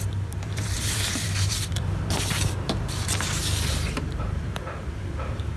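Epson inkjet printer's motors humming low and steady just after printing a sheet, with paper rustling near the start and again about two to four seconds in as the printed page is handled.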